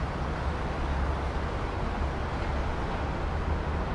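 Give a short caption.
Steady road traffic noise from a busy city street: cars passing continuously, with a constant low rumble.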